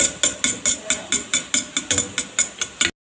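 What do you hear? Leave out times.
Eggs being beaten in a steel bowl.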